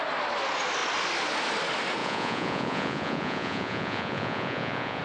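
Jet engine roar of a four-ship formation of F-16 fighters flying over, steady and loud, with a high whine sliding down in pitch about half a second in.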